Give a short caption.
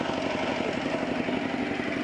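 A small engine running steadily.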